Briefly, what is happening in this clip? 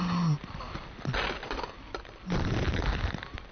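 Baking soda and vinegar bottle bomb bursting.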